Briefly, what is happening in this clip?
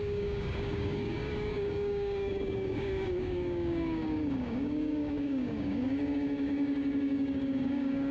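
Sport bike engine at racing speed, heard onboard: the engine note climbs through the revs and drops at upshifts.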